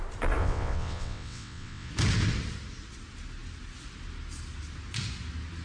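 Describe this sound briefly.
Thuds and slaps of bodies and hands hitting a padded dojo mat as partners take breakfalls from kotegaeshi wrist-turn throws.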